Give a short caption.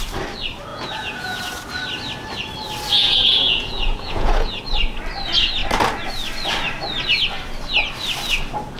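Chickens clucking and calling, with wings flapping and scattered knocks.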